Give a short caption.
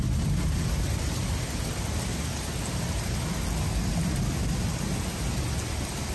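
Heavy rain falling steadily on wet pavement and hedges.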